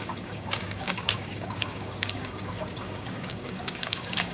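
Hand pruning shears snipping old, dry fern fronds: a string of faint, sharp clicks and light rustling.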